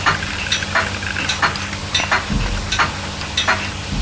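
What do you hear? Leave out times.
Ross yoke low-temperature Stirling engine running slowly.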